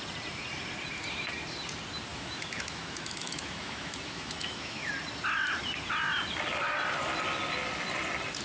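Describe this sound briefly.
Fixed-spool reel on a 7 m bolognese rod ratcheting and whirring in short, irregular bursts of clicking while a hooked fish is played on the bent rod.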